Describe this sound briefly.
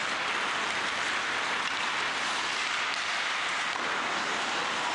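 Steady, even hiss of ice-rink ambience, with no distinct knocks, whistles or voices.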